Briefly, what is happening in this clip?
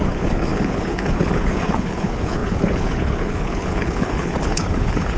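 Wind buffeting the microphone on a very blustery day: a steady low rush of wind noise.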